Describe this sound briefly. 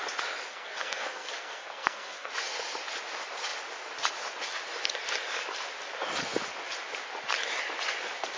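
Footsteps at a steady walking pace on a stony track strewn with fallen leaves.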